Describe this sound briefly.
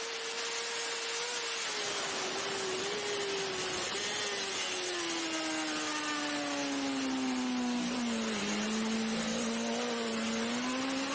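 BMW S1000RR superbike's inline-four engine at high revs, heard from on the bike with heavy wind rush.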